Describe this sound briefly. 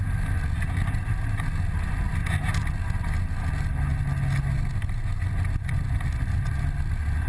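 Polaris 800 twin off-road vehicle's twin-cylinder engine running steadily while under way.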